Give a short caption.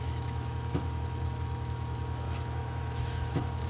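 Steady electrical hum on the recording, with a faint steady whine above it and a few faint clicks.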